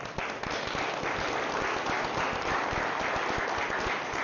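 Audience applauding: many people clapping at once.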